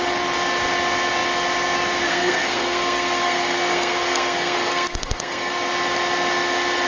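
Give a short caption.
A steady machine whine of fixed pitch runs throughout.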